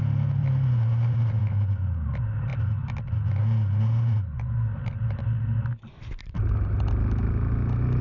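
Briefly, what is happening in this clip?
KTM 390's single-cylinder engine running under way, its pitch rising and falling as the bike speeds up and slows, over road and wind noise.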